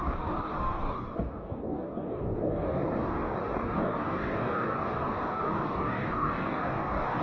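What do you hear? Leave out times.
Whitewater rapids rushing and splashing close around a kayak, heard from a camera on the boat.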